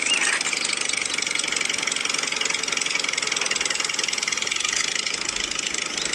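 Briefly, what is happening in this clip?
Tractor engine sound running steadily.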